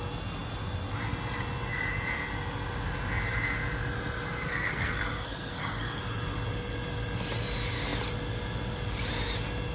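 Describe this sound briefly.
Remote-control model excavator's electric drive running, with short whines that rise and fall in pitch several times as the boom and upper body swing. A few brief gritty scrapes come from the sand and gravel.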